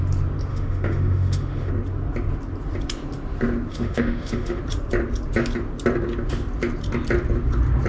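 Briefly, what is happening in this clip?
Grooming scissors snipping a Shih Tzu puppy's hair: many short, sharp snips in quick, irregular runs over a low steady hum.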